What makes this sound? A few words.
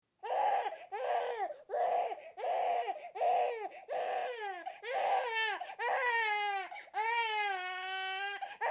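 crying person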